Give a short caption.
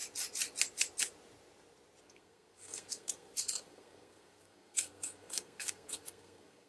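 Scratching strokes raking a dry, flaky scalp through the hair to loosen dandruff: short bursts of several quick, crisp strokes, about seven bursts, with pauses between.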